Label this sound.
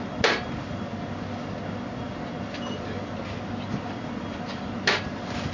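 dishes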